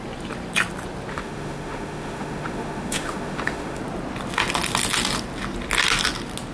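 Close-up mouth sounds of someone biting into and chewing a piece of fried egg: soft, wet clicks and smacks. There are a couple of isolated clicks early, then two thicker clusters about four and a half and six seconds in.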